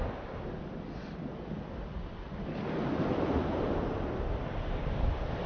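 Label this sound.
ocean waves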